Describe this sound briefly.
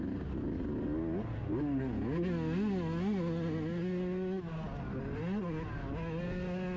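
Yamaha YZ125 single-cylinder two-stroke dirt bike engine under riding load, its pitch rising and falling over and over as the throttle opens and closes and the gears change.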